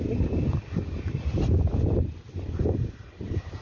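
Wind buffeting the microphone outdoors: an irregular, gusting low rumble.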